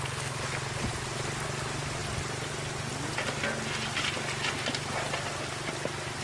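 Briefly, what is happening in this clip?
Shallow water running and trickling over muddy ground, with scattered light clicks and knocks from a wicker basket being handled and boots stepping.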